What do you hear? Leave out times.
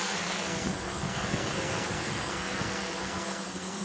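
DJI F550 hexacopter's six motors and propellers buzzing steadily in a hover, the pitch wavering slightly as the motors adjust. A thin, steady high whine runs above the buzz.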